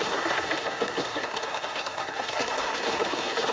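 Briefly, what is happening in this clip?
Stuart S50 model steam engine running fast on live steam and belt-driving a small generator: a rapid, even mechanical clatter with a steady hum under it.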